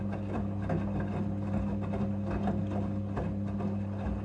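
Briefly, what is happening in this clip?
Midea front-loading washing machine running: a steady low motor hum overlaid with a rapid, irregular clatter of small clicks and rattles, starting and stopping abruptly.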